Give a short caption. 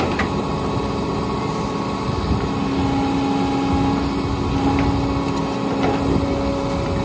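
Diesel engine of a Menzi Muck M535 spider excavator running steadily under working load as the machine moves its boom and bucket.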